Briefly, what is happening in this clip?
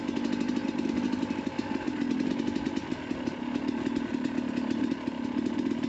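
Sherco 300 SE Factory's single-cylinder two-stroke engine running under way, its note swelling and dipping as the throttle opens and closes.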